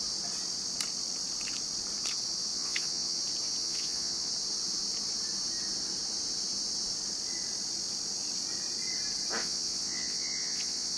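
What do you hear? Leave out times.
Steady high-pitched insect drone.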